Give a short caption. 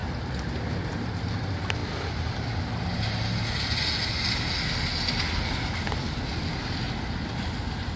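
Wind blowing steadily, with a rumble on the microphone.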